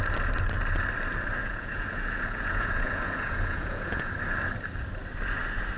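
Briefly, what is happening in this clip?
Skis hissing and scraping over snow during a downhill run.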